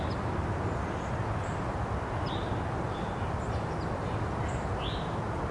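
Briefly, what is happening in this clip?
Small birds chirping in short scattered calls over a steady outdoor background with a low hum.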